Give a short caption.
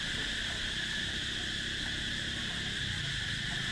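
Steady, high-pitched insect chorus droning without a break, with a few faint clicks.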